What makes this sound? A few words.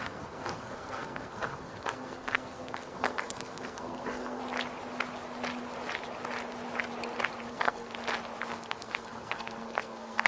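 footsteps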